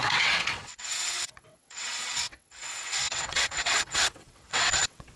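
Cordless drill with a quarter-inch bit boring holes through a plastic project box. There are several short spells of high motor whine with the rasp of the bit cutting plastic, broken by sudden silent gaps.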